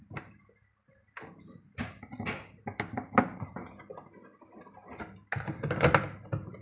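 Irregular knocks, taps and clicks of hands working on a top-loading washing machine's casing and fittings, coming in clusters, busiest about one and a half to three and a half seconds in and again near the end.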